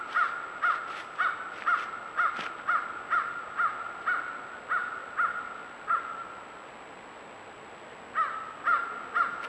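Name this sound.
animal call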